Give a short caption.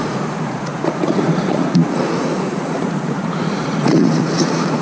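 Sticks and brush being handled and moved by hand: scattered rustling with several sharp cracks and snaps.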